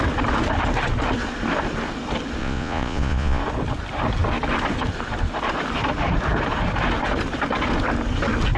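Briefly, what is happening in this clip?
Mountain bike descending a loose, sandy dirt trail: tyres crunching over the dirt and the bike rattling with many quick clicks over a steady low rumble.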